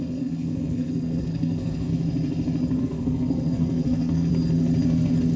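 A steady low drone of two held notes about a fifth apart, unchanging in pitch, over a haze of hall noise.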